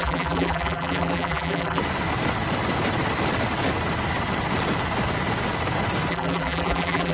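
Steady drone of a helicopter's engine and rotors, heard from aboard the aircraft, with a faint high whine held over an even rushing noise.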